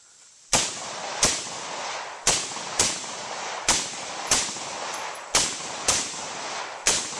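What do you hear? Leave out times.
Ten rifle shots fired as five quick pairs.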